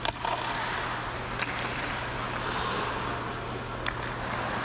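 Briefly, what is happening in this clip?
Ice skate blades gliding and scraping across rink ice over a steady low hum.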